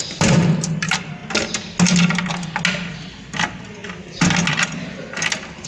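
Irregular clicks and knocks from front-panel connector plugs being pulled off a Dell desktop motherboard and cables being handled inside the sheet-metal case. A few louder knocks stand out among the lighter clicks.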